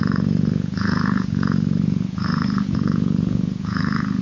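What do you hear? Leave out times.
A Sphynx mother cat and her nursing kitten purring up close, a steady purr that swells and fades with each breath.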